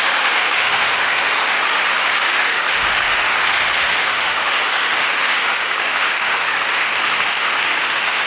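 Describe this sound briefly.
Audience applauding steadily.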